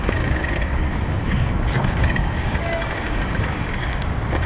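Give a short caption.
Steady low rumble with a thin hiss over it, with no distinct events.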